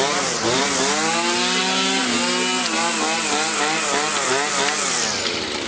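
Small two-stroke brush cutter engine revving up and down again and again. About four and a half seconds in it falls back to a quieter, lower idle.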